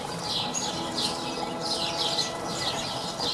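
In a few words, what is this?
house sparrow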